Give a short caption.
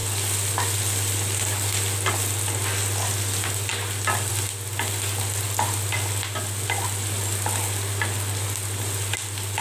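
Chopped onions and curry leaves sizzling in hot oil in a nonstick kadai, with a steady high hiss. A slotted wooden spatula keeps stirring them, scraping and tapping the pan in many small, irregular clicks, over a steady low hum.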